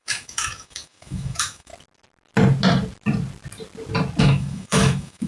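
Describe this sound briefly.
Plastic K'nex rods and connectors clicking and rattling as a built model is handled, with knocks as it is laid flat on a wooden table.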